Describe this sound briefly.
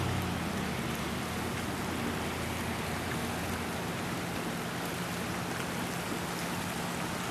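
Steady rush of a swollen creek in flood carrying ice floes and debris.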